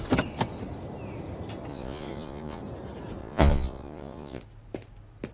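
A car door clicking open and shut with one heavy thump about three and a half seconds in, over a steady low rumble. After the thump the rumble drops away, leaving a few light taps.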